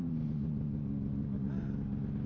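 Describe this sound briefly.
Polaris 9R two-stroke snowmobile engine running steadily at trail speed.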